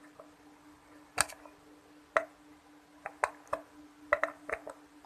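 Sharp small clicks and ticks of steel needle-nose pliers prying a burnt-out SMD LED chip off an LED bulb's circuit board, single clicks at first, then a quicker cluster in the second half. A faint steady hum runs underneath.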